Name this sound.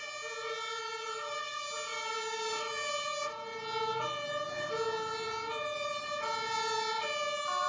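siren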